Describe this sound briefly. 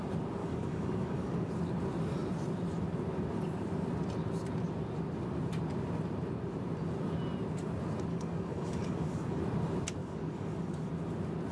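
Steady cabin noise of an Airbus A350-900 in flight, heard from inside the economy cabin: a constant low rush of airflow and engines, with a few faint clicks.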